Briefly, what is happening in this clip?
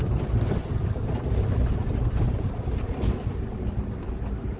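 Solaris Urbino 12 IV city bus running.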